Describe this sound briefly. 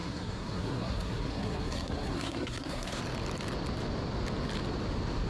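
Wind buffeting the microphone over river current moving around a kayak, with a few light clicks and rustles as tackle is handled.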